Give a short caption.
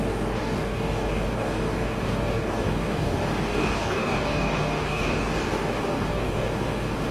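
East Midlands Trains diesel passenger train standing at a platform with its engines idling: a steady hum with held whining tones.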